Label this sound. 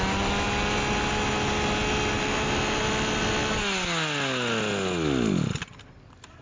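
brush cutter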